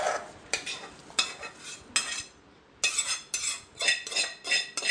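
A spoon stirring and knocking against a bowl as the dry rava laddu mix of ground semolina, powdered sugar and roasted cashews is mixed. The knocks come unevenly at first, then about three a second from about three seconds in, each with a short ringing edge.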